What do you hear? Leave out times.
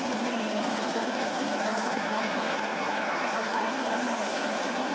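Several Duluth, Missabe & Iron Range diesel locomotives running under power at the head of a freight train, a steady engine drone that holds even throughout.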